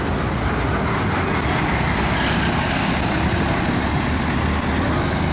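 Diesel engines of large coach buses running as they drive past at close range and pull away, a steady deep engine noise.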